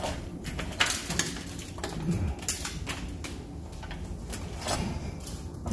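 Cloth rag rubbing and wiping across the sheet-metal top of a water heater, in short irregular strokes with scattered light knocks and rustles.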